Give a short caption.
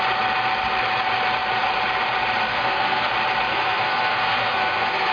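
Froth Au Lait automatic milk frother running: a steady motor hum with one strong, unchanging tone.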